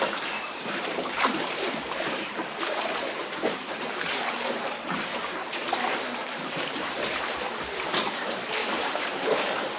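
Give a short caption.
Water splashing and sloshing: a steady rush broken by irregular sharp splashes.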